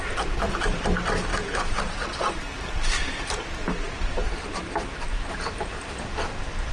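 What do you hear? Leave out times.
Hand chisel paring and scraping wood.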